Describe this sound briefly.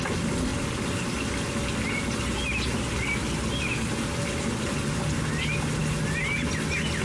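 Small birds chirping in many short, quick notes, over the steady splash of water pouring from a garden hand-pump fountain into a rock pond.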